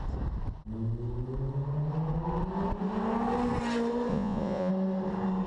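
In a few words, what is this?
car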